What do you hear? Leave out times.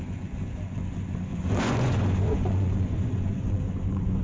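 Muscle-car engine of a Chevrolet Nova running loudly at a steady low pitch.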